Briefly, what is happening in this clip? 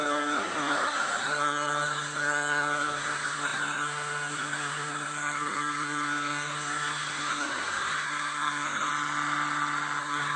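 Pressure washer running with a steady hum while its jet hisses against the fence's kick boards, cleaning them off.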